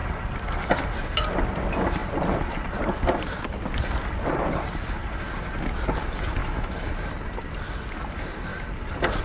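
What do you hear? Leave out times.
Mountain bike rolling downhill on a dirt and gravel trail: tyres crunching over the ground, with irregular clicks and rattles from the bike over bumps. Wind rumbles on the microphone throughout.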